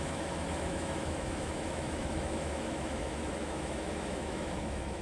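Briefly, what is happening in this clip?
Maxxi Bimo 102L rice combine harvester running close by: a loud, steady mechanical drone from its engine and machinery.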